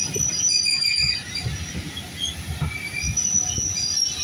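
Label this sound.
train wheels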